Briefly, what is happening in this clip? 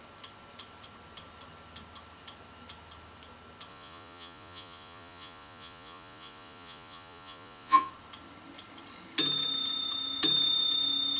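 Guilmet statue swinger mystery clock ticking steadily and faintly. A sharp click comes.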